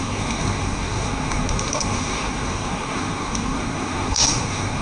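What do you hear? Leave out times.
Computer keyboard typing.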